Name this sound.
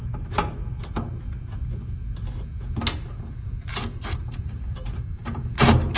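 cordless drill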